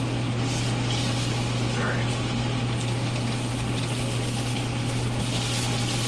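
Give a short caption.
Rottweiler puppies' paws rustling and crinkling through shredded newspaper bedding over a steady low hum.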